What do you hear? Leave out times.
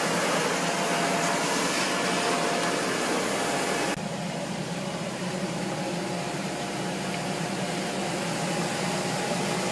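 Pattenden Falcon cider apple harvester running at work.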